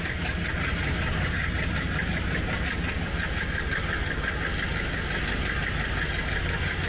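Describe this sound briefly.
ALCo diesel locomotive engine chugging hard as the train accelerates away from a station halt, a steady low rumble with an even beat.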